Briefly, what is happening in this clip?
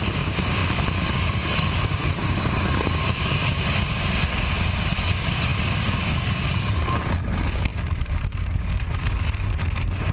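Wind rushing over a helmet camera's microphone at the open door of a high-wing single-engine jump plane, over the drone of its engine.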